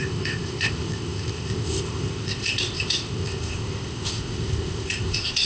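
Table knife cutting through an omelette on a glass plate, the blade clicking and scraping against the glass in short strokes: a few single clicks, then a cluster about two and a half seconds in and another near the end. A faint low steady hum runs underneath.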